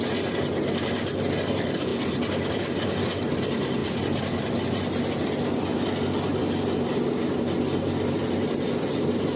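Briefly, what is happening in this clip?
Tractor-mounted mini combine harvester running while harvesting paddy: the tractor engine and the threshing machinery make a loud, steady drone.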